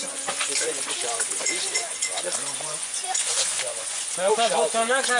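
Several people talking in the background, with one voice louder over the last second and a half, and a few light clicks of a metal fork against the grill grate.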